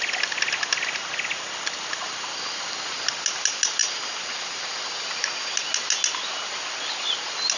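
Brass powder flask being handled and worked by hand: a quick run of faint ticks in the first second and a half, then sharp small metallic clicks in three short groups.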